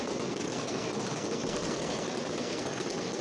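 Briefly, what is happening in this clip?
Aerial fireworks barrage at very close range: a loud, continuous stream of rapid, overlapping bangs and crackle with no break.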